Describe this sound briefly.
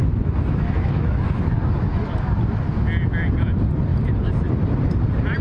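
A steady low rumble of wind on the microphone, with indistinct voices from the gathered crowd rising through it a few times.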